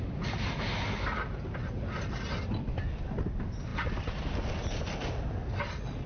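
Steady low rumble of machinery in a workshop, with a few sharp metallic clinks as a steel jack stand is handled and set under the front hub.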